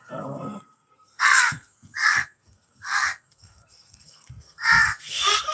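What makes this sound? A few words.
crow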